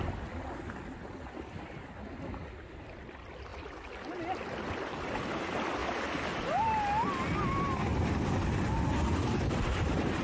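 Sea surf washing onto the beach: a rushing wash at the start, a lull, then a long swell of breaking waves building through the second half. A short high gliding cry cuts through about halfway.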